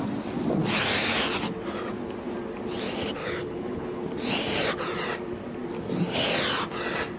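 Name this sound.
breathing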